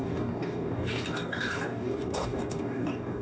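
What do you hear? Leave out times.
Close-up eating sounds: a piece of croissant dipped in chicken soup being bitten and chewed, in scattered crunchy, crackly bursts.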